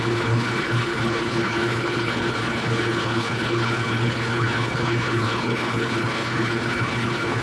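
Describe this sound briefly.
Steady mechanical hum with several constant tones over an even hiss, unchanging throughout.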